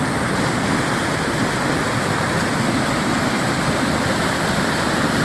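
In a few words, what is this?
stream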